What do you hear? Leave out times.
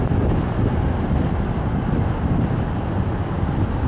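Steady low rumble of wind and road noise from a car being driven, with no distinct tones or events.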